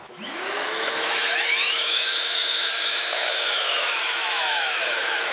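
Makita sliding miter saw spinning up just after the start, running steadily at speed as it cuts a length of window casing trim, then winding down near the end.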